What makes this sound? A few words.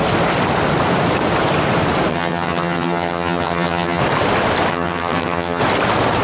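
ocean waves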